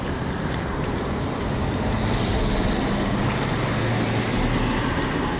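Road traffic noise: vehicles passing on the road, with a steady rush that swells gently toward the middle and carries a low engine hum.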